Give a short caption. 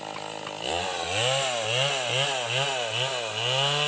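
Two-stroke chainsaw cutting through timber planks at high revs, its pitch wavering as the chain bites into the wood.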